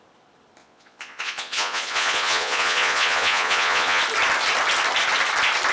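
Audience applause: a few scattered claps about half a second in, swelling quickly into full, steady clapping from the crowd.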